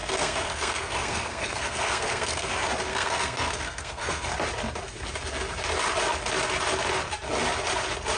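260Q latex twisting balloons being handled and twisted into shape, with irregular rubbing and squeaking of latex against latex.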